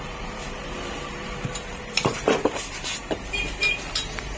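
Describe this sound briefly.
Steady traffic rumble.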